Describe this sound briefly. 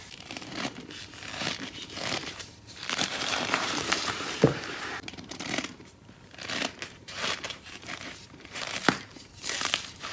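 Cornstarch-coated blocks of gym chalk squeezed and crumbled by hand.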